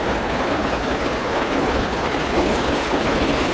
wind forest through trees around mic in waves cool movement
recorded with Sony PCM-D50, Tascam DAP1 DAT with AT835 stereo mic, or Zoom H2
around, cool, forest, mic, movement, through, trees, waves, wind